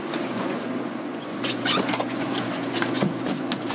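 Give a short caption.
Twin Evinrude 250 outboards running with a steady hum.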